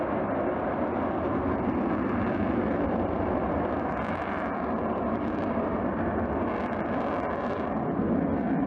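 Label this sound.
jet aircraft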